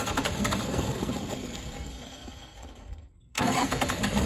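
The diesel engine of a 1987 Mitsubishi Fuso truck being cranked on the starter in two goes: a long crank that fades a little and stops abruptly about three seconds in, then a second crank starting half a second later.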